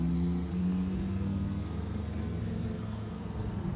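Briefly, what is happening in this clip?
Lamborghini Huracán's V10 engine running in city traffic, its pitch rising and falling as it revs and eases off, over road and traffic noise.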